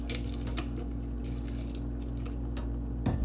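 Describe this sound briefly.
Scattered light clicks and taps of containers and utensils being handled at a kitchen counter, over a steady low hum.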